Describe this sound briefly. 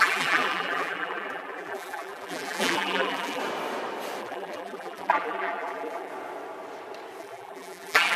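Ice hockey goaltender's pads and skates hitting the ice as he drops into and shifts along the post in the reverse-VH position.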